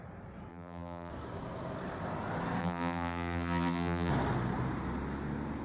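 A road vehicle passing by: engine and tyre noise swell to a peak about three and a half seconds in and then fade away.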